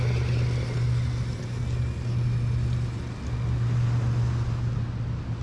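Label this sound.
wind noise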